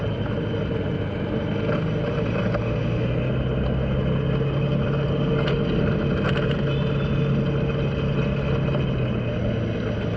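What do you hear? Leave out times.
Motorcycle engine running at road speed, heard from on the bike over steady noise.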